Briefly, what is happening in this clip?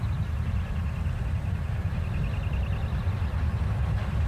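Low, steady rumble of 2TE116 diesel locomotives approaching, growing slightly louder. Over it runs a faint, rapid high-pitched chirping.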